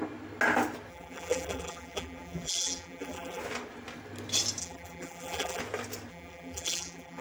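A spatula stirring sliced almonds, cashews and other dry fruits in a dry metal pan: scraping and rattling, with about five sharp clinks against the pan. The nuts are being dry-roasted without oil.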